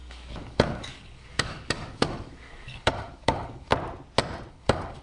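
Red hammer tapping a piston down into a Honda B18 cylinder block during the engine build: a string of about eleven sharp knocks, roughly two a second, starting about half a second in.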